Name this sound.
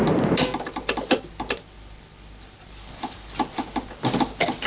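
typing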